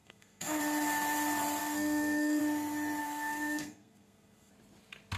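Weller vacuum desoldering iron's pump running steadily for about three seconds, a hiss with a steady hum, sucking molten solder from a joystick module's pins. It cuts off abruptly, and a few light clicks follow near the end as the freed part is handled.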